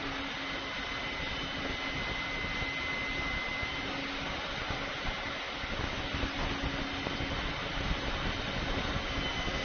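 Truck-mounted boom crane's engine running steadily with a faint high whine while it hoists a load. A low rumble grows stronger from about halfway through.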